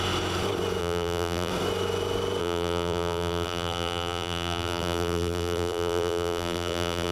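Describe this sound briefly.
BMW K1100LT motorcycle's inline four-cylinder engine running on the move. Its pitch rises and falls several times as the revs change.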